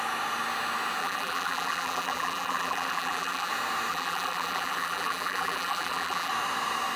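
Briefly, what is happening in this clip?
Handheld heat gun running with a steady whir, blowing hot air over freshly poured epoxy resin to spread the white resin into lacing.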